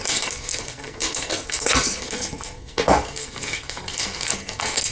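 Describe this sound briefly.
Clear plastic bag crinkling as it is handled and opened.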